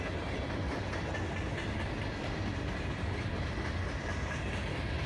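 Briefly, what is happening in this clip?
Freight cars of a CSX mixed freight train rolling past close by, covered hoppers, tank cars and autoracks: a steady heavy rumble with the rapid clickety-clack of steel wheels on the rails.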